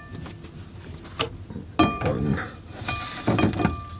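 A metal utensil knocking and clinking against a pan and a ceramic plate while cinnamon rolls are lifted out: a handful of light knocks, the loudest about two seconds in, some leaving a short ring.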